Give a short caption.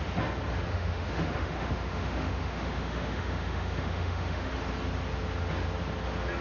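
High-reach demolition excavator running steadily, its diesel engine and hydraulics giving a low, even drone, with a few short knocks from the attachment working the building's frame.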